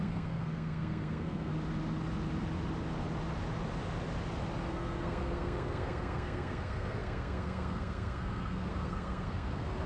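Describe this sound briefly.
Motorcycle engine running steadily at riding speed.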